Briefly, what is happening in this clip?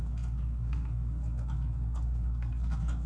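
Steady low rumble of room noise, with scattered faint clicks and taps at irregular times.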